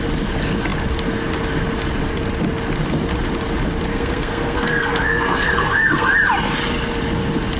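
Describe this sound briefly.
Steady road and engine noise inside a car's cabin.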